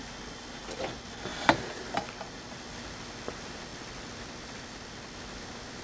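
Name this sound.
clicks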